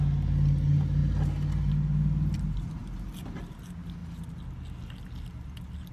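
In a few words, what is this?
car engine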